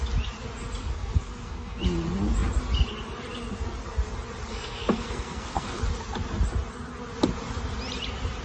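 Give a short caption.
Honeybees humming steadily around an open hive as a package of bees is installed, with a few short sharp clicks and low rumbling from close handling.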